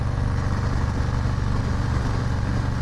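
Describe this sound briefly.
Harley-Davidson Low Rider S's Milwaukee-Eight 114 V-twin engine running steadily, with an even low engine note that neither rises nor falls.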